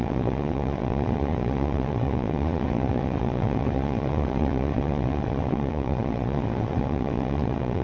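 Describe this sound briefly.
Truck engine and tyre noise heard from inside the cab while cruising on the highway: a steady, even drone.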